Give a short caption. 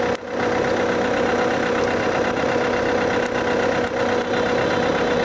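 Engine idling steadily.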